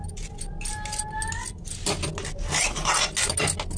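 Wire whisk beating thick rice batter in a steel bowl, starting about halfway through: irregular clicks and scrapes of the wires against the metal.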